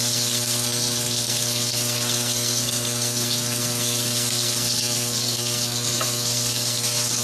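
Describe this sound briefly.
Breaded mozzarella cubes frying in shallow hot oil in a nonstick pan.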